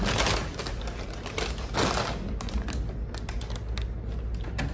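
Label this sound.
clicking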